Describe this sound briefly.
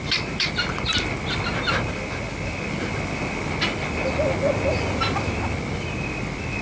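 Guineafowl alarm cackling.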